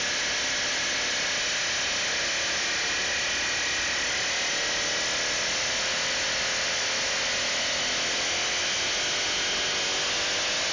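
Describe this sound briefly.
Motorcycle engine being revved close up, loud, its pitch rising and falling, which the owner puts down to a shim problem.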